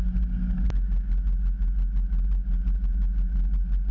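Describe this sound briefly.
A sailing yacht's inboard engine runs steadily while the boat motors along, heard as a constant low hum.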